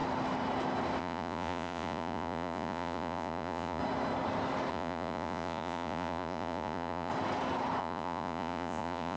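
Cabin noise of a LiAZ 6213.22 articulated city bus driving: steady engine and road noise with a constant low drone.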